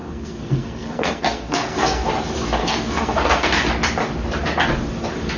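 Rustling of a paper flour bag as its top is folded closed, with light knocks as it and a cardboard salt canister are handled and set down on a table.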